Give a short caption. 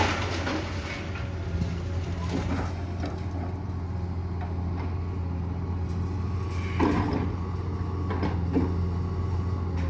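Liebherr 954 excavator's diesel engine running steadily under load, with scattered clanks and knocks of concrete and debris.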